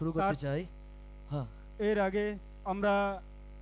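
A man's voice through a stage microphone and PA in several short phrases, some notes held, with pauses between them. A steady low mains hum from the sound system runs underneath.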